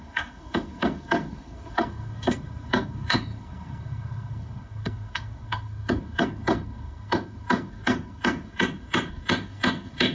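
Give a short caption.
A hammer driving nails into rough-sawn timber paling on the side of a deck.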